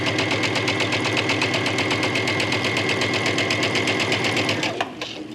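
Domestic sewing machine stitching a seam through layered fabric, running at a rapid, even stitch rhythm, then stopping about five seconds in.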